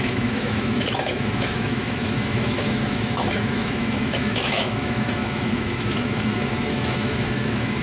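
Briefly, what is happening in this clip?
Steady roar of a commercial wok burner and kitchen extraction, with scattered clinks and scrapes of a steel ladle against the wok and steel sauce containers.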